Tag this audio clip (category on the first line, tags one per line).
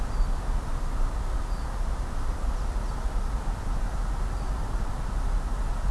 Soundscapes > Nature
soundscape
field-recording
nature
raspberry-pi
meadow
natural-soundscape
phenological-recording
alice-holt-forest